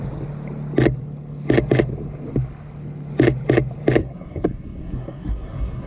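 Sony A7III camera shutter firing six times: once, then twice in quick succession, then three times in a quick run, over a steady low hum.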